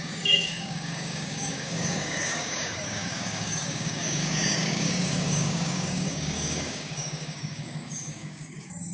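A motor vehicle passing on a nearby road: a low engine and road noise that swells to a peak about halfway through and fades toward the end, over a steady high hiss. A short click about half a second in.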